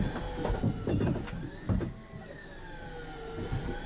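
A motor whining steadily, its pitch slowly wavering up and down, with a few sharp knocks in the first two seconds.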